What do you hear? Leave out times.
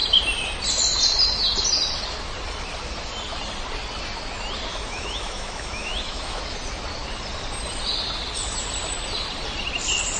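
Birds chirping and warbling in short phrases again and again over a steady faint hiss.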